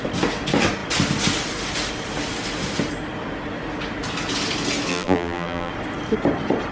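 Kitchen tap running into a steel sink, with sharp knife knocks on a plastic cutting board now and then as onion and jalapeños are trimmed and cut.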